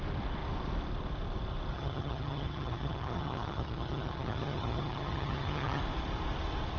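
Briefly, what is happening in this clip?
Honda Super Cub C125's single-cylinder engine and exhaust running steadily while riding on the road.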